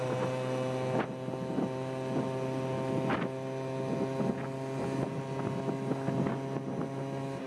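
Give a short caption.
Go-Ped gas scooter's small two-stroke engine running at a steady speed under way, its pitch shifting slightly a few times, with scattered knocks and rattles.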